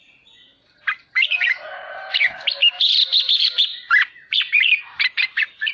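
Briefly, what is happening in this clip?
Red-whiskered bulbul singing and chattering: quick bursts of bright, warbled chirping phrases with short pauses between them, the bulbul's excited challenge chatter.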